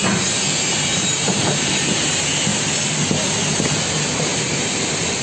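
Steady roar of a forced-air space heater (heater cannon), a continuous rushing noise at an even level, with a few light knocks over it.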